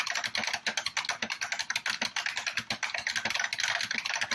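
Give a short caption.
Fast continuous typing on a Unicomp Ultra Classic buckling-spring keyboard.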